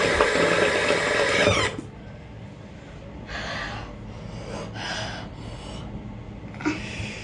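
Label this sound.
water tap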